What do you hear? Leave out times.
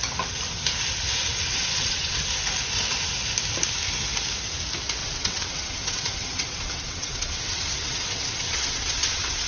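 Food sizzling in a frying pan while being stirred, a steady frying hiss with scattered clicks and scrapes of a utensil against the pan.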